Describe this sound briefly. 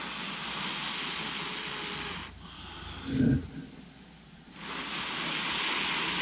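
Two long breaths blown onto a cramp ball fungus (Daldinia concentrica) that a ferro rod spark has lit, coaxing it into a glowing ember. A short low thump comes between the two blows.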